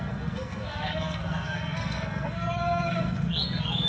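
Street noise over a steady low rumble, with distant voices and a long drawn-out call in the middle, and a short high rising whistle near the end.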